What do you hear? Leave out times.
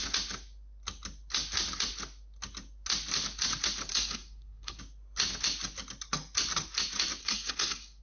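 Typewriter being typed on, its typebars striking the paper in quick runs of keystrokes separated by short pauses.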